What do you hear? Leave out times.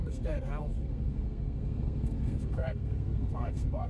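Car cabin noise while driving: a steady road and engine rumble.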